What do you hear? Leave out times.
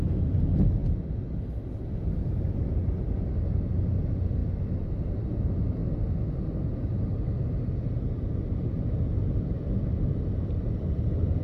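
Steady low rumble of a car driving along a road.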